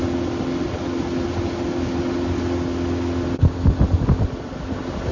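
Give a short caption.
Small boat's outboard motor running steadily under way, a constant low hum.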